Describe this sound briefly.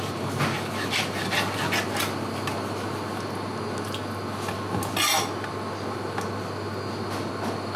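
Long kitchen knife scraping and tapping on a wooden cutting board as raw fish fillets are skinned and sliced.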